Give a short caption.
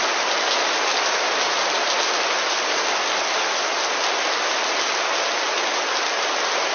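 Heavy rain falling steadily: a dense, even hiss with a fine patter of drops.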